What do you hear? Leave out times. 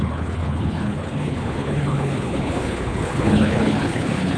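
A few short, light metallic clicks of clutch parts and tools being handled on a motorcycle clutch.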